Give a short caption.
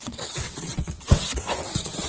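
Hands rustling and crinkling a foam packing sheet and bubble wrap inside a cardboard shipping box, in uneven bursts with short bumps against the box.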